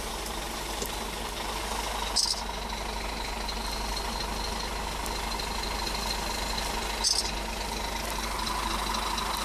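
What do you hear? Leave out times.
Truck engine running at low speed, heard from inside the cab as a steady hum.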